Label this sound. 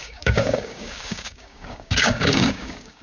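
knocks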